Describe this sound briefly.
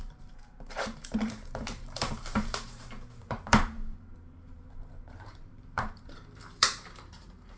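Hands handling a metal trading-card tin and the box inside it: a string of sharp clicks, taps and knocks.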